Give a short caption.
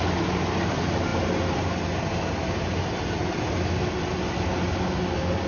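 Kubota DC-105X rice combine harvester running steadily while harvesting.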